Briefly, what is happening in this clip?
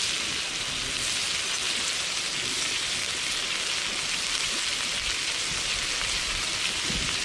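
Food sizzling steadily on a hot iron plate over a charcoal fire.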